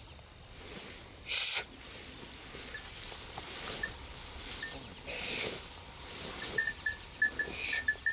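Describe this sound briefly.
Insects chirring steadily in a grassy field, with a few short hissing noises.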